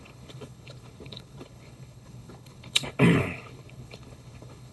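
A man chewing a chewy granola bar with faint, soft wet clicks of the mouth. About three seconds in come one sharp click and a brief, louder throaty breath.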